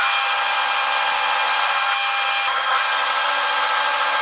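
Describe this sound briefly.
Milling machine running with an end mill roughing a slot in round stock held in a dividing head: a steady cutting whine with several fixed high tones.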